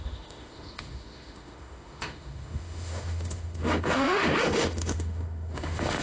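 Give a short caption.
Camp gear being handled: scattered sharp clicks and knocks.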